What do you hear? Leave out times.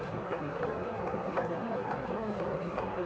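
Busy background noise: a steady hum with a sustained tone, under irregular sharp clicks and clatter.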